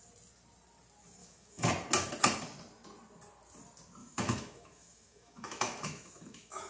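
Metal clicking and rattling as armored MC cable and a steel junction box are worked by hand, in three short bursts about two, four and a half and six seconds in.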